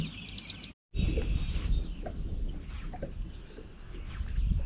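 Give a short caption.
Small birds chirping and singing over faint outdoor ambience.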